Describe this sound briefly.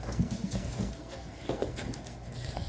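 Yorkshire terrier's claws clicking irregularly on a hardwood floor as it scampers after a balloon.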